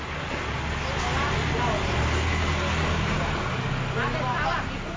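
A car drives past close by, its engine and tyre noise swelling to a peak about two seconds in and then fading, with bits of people talking near the end.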